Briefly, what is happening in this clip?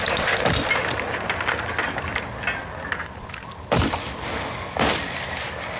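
Battle gunfire from machine guns and rifles.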